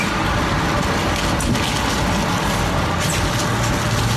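Steady background din of a busy street market, with a low hum under it and a couple of short knocks near the start.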